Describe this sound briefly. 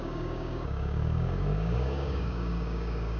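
Toyota MR2 turbo engine idling.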